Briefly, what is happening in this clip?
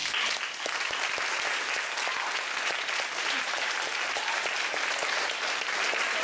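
Audience applauding.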